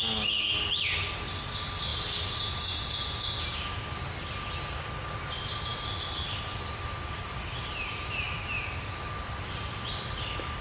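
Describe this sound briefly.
Wild birds calling and singing in a spring hardwood forest at dawn.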